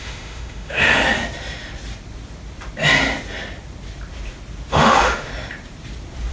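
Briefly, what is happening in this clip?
A man breathing hard through a set of bent-over barbell rows.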